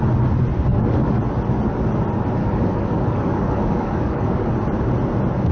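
Steady low road and engine rumble of a moving car, heard from inside the cabin by a dashcam microphone. A brief, loud low thump comes just before the end.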